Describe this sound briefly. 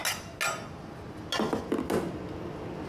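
Kitchen clatter: cooking utensils knocking and clinking against a pan and dishes, in a string of separate knocks, one with a short metallic ring.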